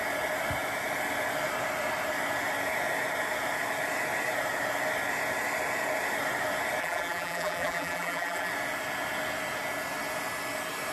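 Craft heat tool (embossing heat gun) running steadily, blowing hot air to dry and set spray ink on watercolour paper: an even whirring hiss with a faint whine.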